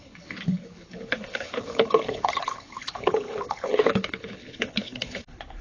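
Water splashing and gurgling in irregular spurts, stopping abruptly near the end.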